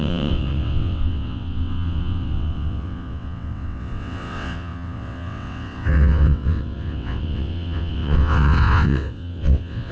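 Enduro dirt bike engine heard from on the bike, easing off about half a second in and then running at low revs over rough ground, with short bursts of throttle about six and eight-and-a-half seconds in. Near the end, a few sharp knocks and scraping as the camera is handled.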